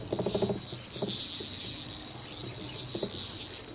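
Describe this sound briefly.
Spinning reel cranked to retrieve a topwater mouse lure on braided line: a jangly, whirring gear-and-line sound in stretches with short pauses.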